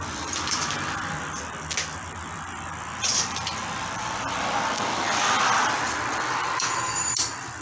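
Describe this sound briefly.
Steady background noise and the rustle of a hand-held phone carried at walking pace.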